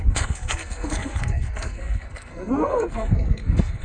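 Pebbles crunching and clacking under bare feet on a shingle beach, in irregular sharp clicks, with wind buffeting the microphone. A man's voice calls out briefly about two and a half seconds in.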